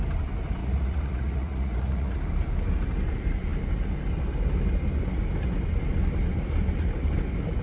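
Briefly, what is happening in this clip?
Jeep Wrangler JL driving along a gravel road, heard from inside the cab: a steady low rumble of tyres on gravel and the running engine.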